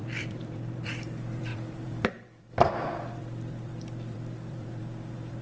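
Shears snipping open a lionfish's gut, giving a few faint clicks over a steady low hum. A sharp click comes about two seconds in, then a brief drop in the sound and another sharp click.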